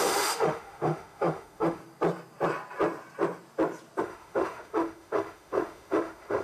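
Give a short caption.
Sound decoder of a brass 1:32 gauge 1 model of a class 59 (Württemberg K) steam locomotive, playing through the model's speaker; the sound set is borrowed from another KM1 locomotive rather than a true class 59 sound.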